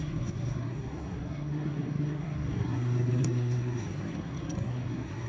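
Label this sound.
snap clip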